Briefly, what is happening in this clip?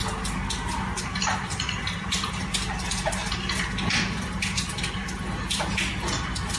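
Crochet hook working yarn: soft, irregular clicks and ticks of the hook and handled yarn, scattered at uneven intervals over a steady low hum.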